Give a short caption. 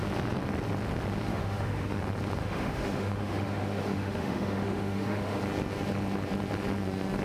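DJI Phantom 2 quadcopter's motors and propellers, heard from its onboard camera: a steady hum while it hovers low.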